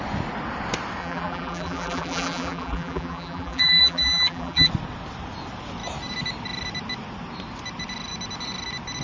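Metal detector beeping: a few short, loud beeps about three and a half seconds in, then fainter repeated beeps of the same high tone, over scrapes and knocks of a spade cutting into turf and soil.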